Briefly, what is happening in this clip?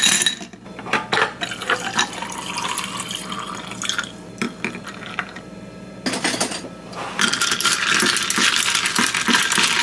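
Ice cubes clinking and rattling in a tall glass as liquid is poured over them for an iced coffee.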